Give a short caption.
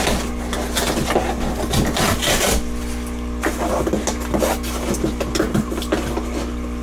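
Corrugated cardboard shipping box being torn open and handled by hand.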